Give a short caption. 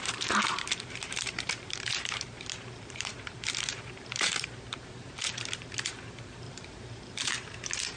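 Crinkly silver foil cat toy with yarn streamers crackling and rustling in irregular bursts as it is poked at a cat and bitten.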